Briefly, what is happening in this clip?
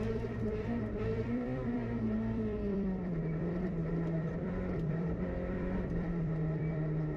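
Peugeot 208 R2 rally car's 1.6-litre four-cylinder engine under hard driving, heard from inside the cockpit. It is held at high revs at a mostly steady pitch, which drops and climbs again a few times.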